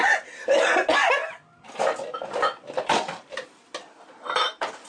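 Two short, loud vocal outbursts in the first second and a half, then scattered light clinks and clatter of dishes and cutlery.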